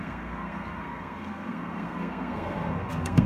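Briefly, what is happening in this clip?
Front door of a house being opened.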